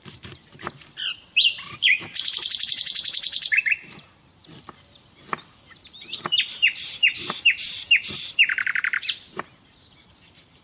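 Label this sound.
songbird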